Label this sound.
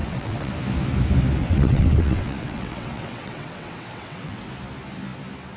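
rain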